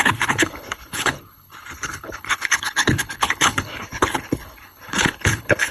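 Small cardboard product box being opened by hand: irregular scrapes, scratches and sharp clicks as its tab is pulled and the tray slides out, with a lull about a second in.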